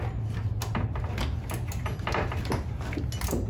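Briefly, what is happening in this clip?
Hand ratchet and wrench clicking and clinking irregularly while loosening intake manifold bolts, over a steady low hum.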